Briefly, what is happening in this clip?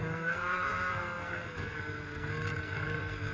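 Snowmobile engine running steadily under way, its pitch rising and falling several times as the throttle is eased and opened again.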